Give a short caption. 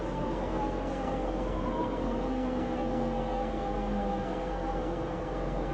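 Singapore MRT train braking into a station.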